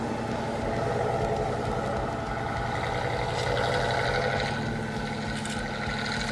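Off-road SUV's engine running steadily as the vehicle crawls through deep snow.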